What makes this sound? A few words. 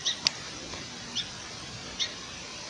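chirp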